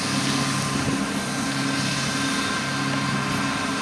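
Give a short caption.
John Deere 7290R tractor running steadily under load as it drives a KRM topper over grass stubble. Its low engine hum pulses in an even rhythm, with a faint steady whine above it.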